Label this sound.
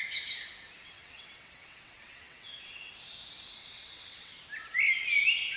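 birds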